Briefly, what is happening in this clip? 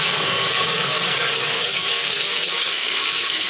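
Bacon sizzling in a frying pan.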